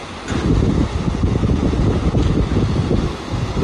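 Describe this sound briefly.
Ocean surf washing and breaking over sandstone rock ledges at the foot of a sea cliff, with wind buffeting the microphone in irregular gusts.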